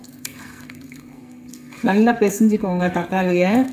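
Hand squeezing and mashing tomatoes in tamarind water in a clay pot: faint squelching and sloshing of liquid. A woman starts speaking about halfway through.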